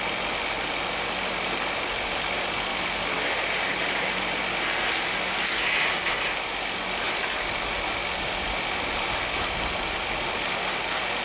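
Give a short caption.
Mini excavator's diesel engine running steadily.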